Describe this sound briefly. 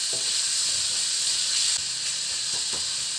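Raw chicken breast pieces frying in hot oil in a steel wok.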